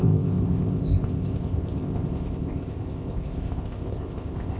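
Outboard motor running at low speed, its propeller churning the water behind the boat into a splashing wash; the low hum eases about halfway through.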